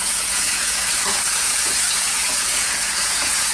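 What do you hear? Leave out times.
Boneless beef short ribs and onions sizzling steadily in hot oil in a skillet while they brown, with a few faint taps as the pieces are moved around the pan.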